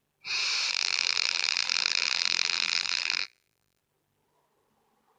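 A long draw on a Geekvape Ammit 25 single-coil rebuildable tank atomizer firing at 32 watts: a steady hiss of air pulled through the airflow slots over the coil. It starts sharply about half a second in and cuts off sharply about three seconds later.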